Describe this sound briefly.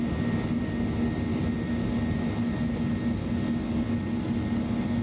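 Cabin noise inside a Boeing 737-800 climbing out after takeoff: the steady drone and rush of its CFM56-7B turbofan engines, loud and unbroken, with a strong low hum.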